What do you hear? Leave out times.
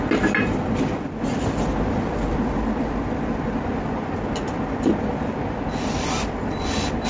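Scattered knocks and scrapes of a metal angle-bar fishing rod stand being handled and shifted against a wall.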